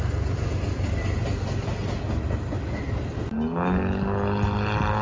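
Freight train passing with a steady noise of wheels and engines. About three seconds in, a diesel locomotive's multi-note air horn sounds a chord that rises briefly as it comes on, holds for about two seconds, and cuts off abruptly.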